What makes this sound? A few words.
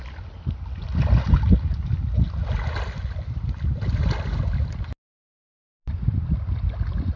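wading water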